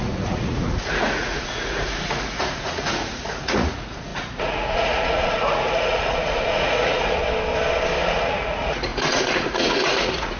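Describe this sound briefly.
Metal clanks and knocks from tools and mounting brackets as a rooftop tent is fitted to a car's roof rack.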